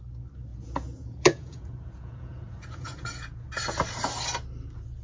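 A utensil clinking and scraping against a stainless steel mixing bowl as the last of the creamy pie filling is scraped out into a glass pie plate. There is a sharp clink about a second in, then scraping around three and a half seconds in.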